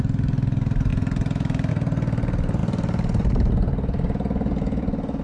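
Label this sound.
motorcycle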